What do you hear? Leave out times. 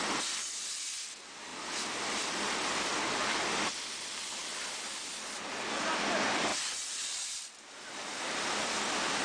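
Screw weighing and packaging machine running with a loud, steady hiss.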